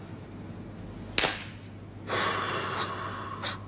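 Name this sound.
breathing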